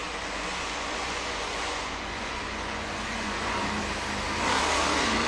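Engines of 4x4 off-road trucks running hard during a drag run, the revs rising and falling, the sound growing louder about five seconds in.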